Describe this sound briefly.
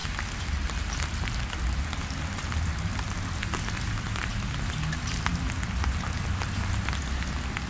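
Rain falling into a shallow puddle: a steady patter made of many small separate drop plinks, over a low rumble.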